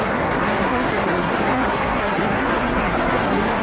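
Steady low background hiss from the recording microphone, with no distinct sounds standing out.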